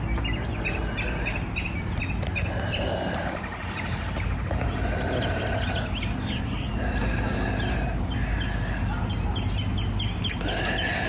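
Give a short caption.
Songbirds singing in repeated series of quick chirps, over a steady low rumble.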